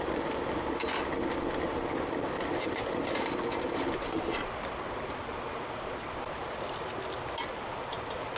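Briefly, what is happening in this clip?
Tea being made in a metal pot and mug: scattered light clinks of metal cookware over a steady hiss.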